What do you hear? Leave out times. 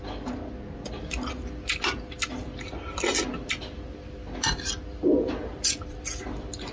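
A metal spoon clinking and scraping against a ceramic bowl and plate in many irregular sharp clicks, with chewing in between, over a faint steady hum.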